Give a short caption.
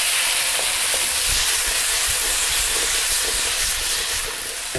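Chicken pieces and potato cubes sizzling in an oiled wok over high gas heat, just splashed with rice wine.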